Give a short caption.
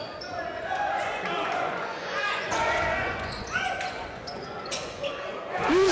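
Basketball game sound in a school gym: a ball dribbled and bouncing on the hardwood floor amid voices from players and spectators, with louder stretches of crowd noise.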